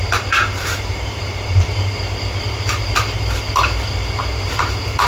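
Spoons clinking and scraping against ceramic plates and bowls as rice and food are served, about ten short clinks, the loudest under half a second in. A steady chirring of crickets and a low hum run underneath.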